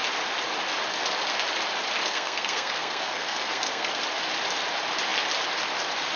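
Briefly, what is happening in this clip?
Steady rain falling, heard from under a porch roof as a continuous even hiss.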